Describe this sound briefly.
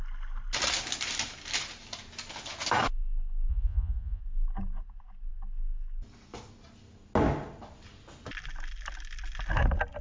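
Sea water sloshing and splashing around a camera held at the waterline as a spearfisher wades through the shallows.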